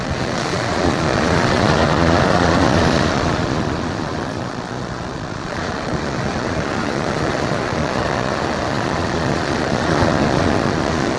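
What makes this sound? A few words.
ocean waves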